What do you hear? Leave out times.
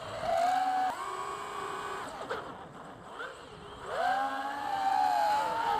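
Drone's electric motors and propellers whining, the pitch rising and falling over and over as the throttle is opened and cut through rolls and flips. There are several loud surges.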